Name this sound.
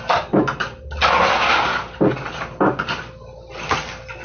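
shovel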